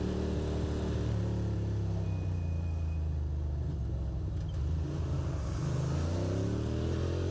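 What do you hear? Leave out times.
2006 Ducati Monster 620's air-cooled L-twin engine running under way, its pitch stepping up and down with throttle and gear changes.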